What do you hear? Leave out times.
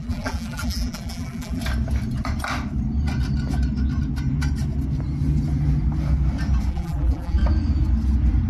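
Light metal clicks and clinks as clutch plates and a retaining ring are handled and seated by hand in an aluminium CVT transmission case, scattered irregularly. Under them runs a steady low mechanical rumble, the loudest sound throughout.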